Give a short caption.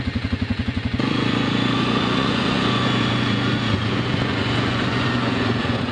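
ATV engine idling with an even pulse.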